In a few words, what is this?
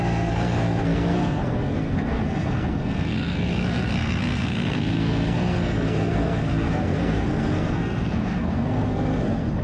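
ATV engine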